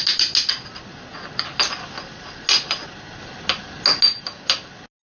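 Machined steel crosshead blocks clinking against each other and the vise as they are handled: a quick run of sharp, ringing metallic clinks, then single clinks spread over the next few seconds.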